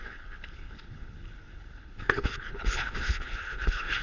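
Wind buffeting a handheld action camera's microphone, with rubbing and scraping against a jacket as the camera is moved, thickening about two seconds in.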